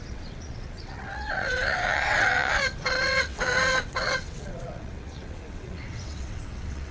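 A rooster crowing, one loud call of about three seconds starting near one and a half seconds in that breaks into shorter pulses toward its end, followed by a few softer chicken calls.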